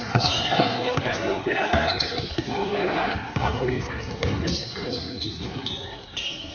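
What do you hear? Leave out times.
A basketball bouncing on a sports hall floor amid players' shouts, the knocks ringing in the large hall.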